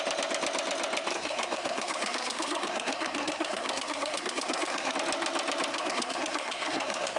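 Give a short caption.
Baileigh MH-19 power hammer striking a sheet-metal panel in a rapid, steady rhythm of blows as the panel is worked between the dies.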